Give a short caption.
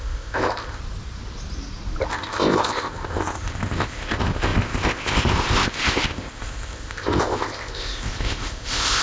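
Water splashing and sloshing in a series of short, irregular bursts over a steady low rumble.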